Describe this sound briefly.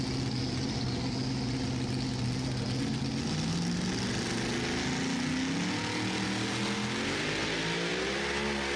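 Mini rod pulling tractor's V8 engine running at a steady low speed.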